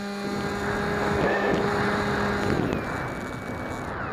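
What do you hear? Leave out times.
Brushless electric motor of a Multiplex EasyStar RC plane whining at a steady pitch, with airflow buffeting the onboard camera's microphone.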